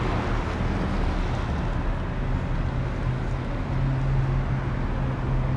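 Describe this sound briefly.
BMW 328i's inline six-cylinder engine idling steadily as a low, even hum, with a hiss of outdoor air noise over it.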